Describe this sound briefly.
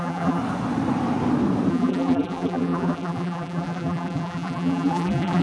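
Steady outdoor background rumble and hiss, even in level throughout.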